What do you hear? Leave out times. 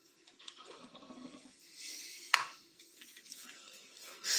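Small plastic pill bottles handled and set down on a kitchen counter.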